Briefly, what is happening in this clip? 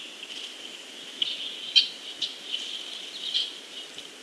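Small birds calling: many scattered short chirps and a few longer call notes, over a faint low background hiss.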